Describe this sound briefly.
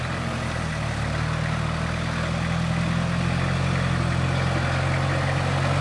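Engine of a caged off-road 4x4 ute running at low revs as it crawls slowly over rock steps.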